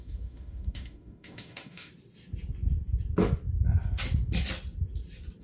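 Handling noises on a tabletop: a string of short rustles, taps and knocks as the purse and things around it are moved, with the sharpest clicks a little past the middle.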